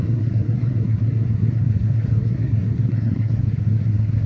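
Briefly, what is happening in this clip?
Porsche 964's air-cooled flat-six idling steadily, its exhaust running through a Fabspeed cup pipe (primary muffler bypass) and a Dansk G-pipe.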